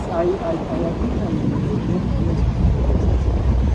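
Steady low rumble of a small boat's motor under way, with faint voices talking in the background.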